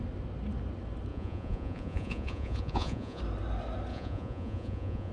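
Small plastic clicks and crunches of a hand and pick working a quick-connect hose fitting under the intake manifold, clustered about one and a half to two and a half seconds in with the sharpest click near the middle, over a steady low hum.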